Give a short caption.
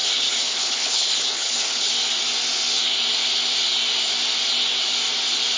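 Steady high-pitched hiss of an insect chorus, unbroken throughout, with a couple of faint clicks.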